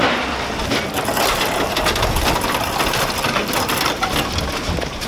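Metal platform trolley loaded with polystyrene foam boards rolling over pavement, its wheels and frame rattling with a rapid run of clicks and knocks.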